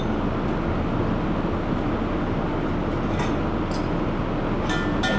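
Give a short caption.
Metal clinking as mechanics handle parts at the front of a car on a rolling-road dyno.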